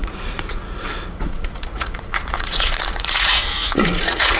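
Foil trading-card pack wrappers crinkling and being torn open by hand. The tearing gets louder about three seconds in and again near the end.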